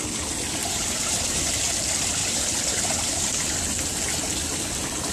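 Small rock waterfall trickling steadily into a garden pond, an even splashing hiss of falling water.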